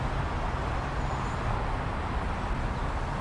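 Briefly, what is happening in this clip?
Car driving in traffic: steady low engine and road rumble.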